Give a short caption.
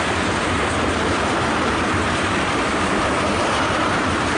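Freight train of tank cars and covered hoppers rolling past at close range: a steady rumble and clatter of steel wheels on the rails.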